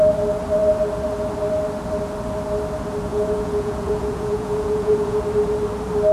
South Lanarkshire, UK - Swinging tube
Recorded with H4N and stereo microphone (Audio-technica, AT822) at the Hamilton Mausoleum, the longest lasting echo for a man-made structure (Perhaps, just in Scotland?).